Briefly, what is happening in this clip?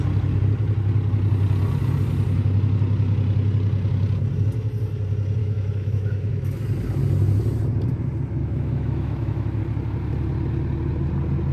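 International ProStar's ISX Cummins diesel engine pulling under load.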